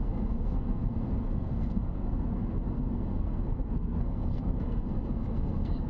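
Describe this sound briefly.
Steady road and engine noise inside a car cabin at highway speed, a continuous low rumble with scattered sharp clicks.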